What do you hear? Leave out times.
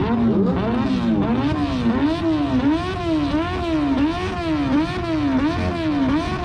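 Motorcycle engines revved hard while standing still, the throttle blipped up and down again and again, with crackling exhaust pops as flames shoot out of the exhausts.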